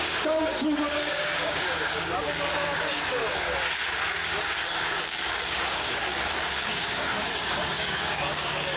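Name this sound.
combine harvester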